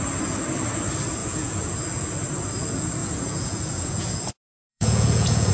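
Insects droning outdoors, a steady high thin whine over a background hiss. About four and a half seconds in, the sound cuts out completely for half a second, then comes back with a louder low rumble added.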